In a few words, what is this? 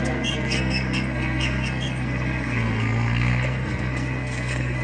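bulldozer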